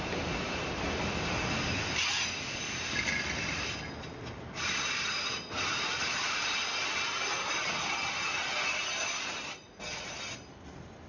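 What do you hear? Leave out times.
Cars of a long auto-rack freight train rolling past.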